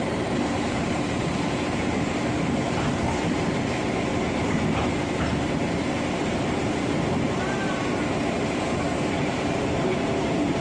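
KRL Commuter Line electric train running along the track, heard from inside the carriage: a steady rumble of wheels on rails with a steady hum underneath.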